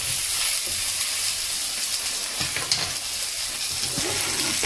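Sliced onion and chorizo sizzling steadily as they fry in oil in a nonstick frying pan.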